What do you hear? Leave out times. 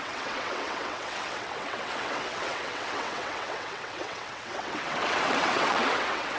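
Ocean surf washing onto a beach.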